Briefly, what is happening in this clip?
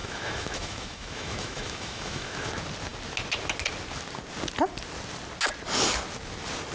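Soft footsteps and rustling in straw bedding.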